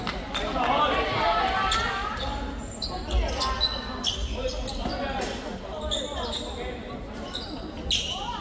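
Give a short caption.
Basketball game in a large, echoing sports hall: the ball bouncing on the wooden court in repeated knocks, with voices of players and spectators.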